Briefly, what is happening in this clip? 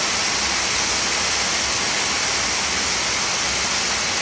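Steady spraying hiss from robotic paint sprayers in a paint booth.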